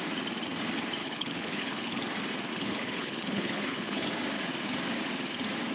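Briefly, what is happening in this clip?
Small snowblower engine running steadily.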